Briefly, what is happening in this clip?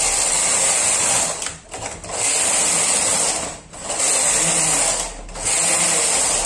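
Brother KH930 knitting machine's lace carriage pushed back and forth along the needle bed, a rushing mechanical clatter on each pass.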